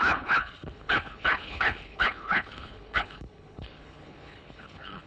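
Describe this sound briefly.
A dog barking: one bark.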